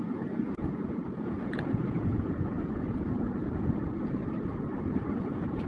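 A steady low background rumble, with a few faint clicks.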